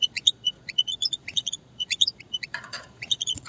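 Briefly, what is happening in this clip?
A flock of European goldfinches twittering together, a dense run of quick high chirps that hardly lets up. Scattered sharp clicks come through as the birds peck and crack seed on the ground.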